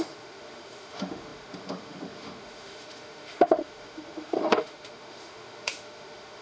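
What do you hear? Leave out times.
Metal parts and hardware being handled on a bench.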